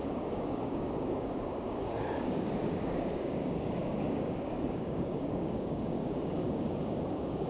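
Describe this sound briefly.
Rough sea surf churning and breaking against shore rocks, a steady rush of water, with wind buffeting the microphone.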